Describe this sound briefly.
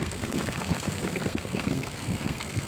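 Tyres rolling and rattling over a loose dirt-and-gravel track, with wind rushing over a handlebar-mounted microphone.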